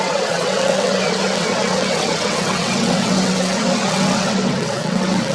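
An engine running steadily, a low hum under a broad noisy rush.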